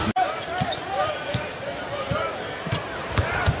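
Game sound from an NBA hardwood court: short sneaker squeaks, the ball bouncing, and a steady arena crowd murmur. There is a brief dropout about a third of a second in.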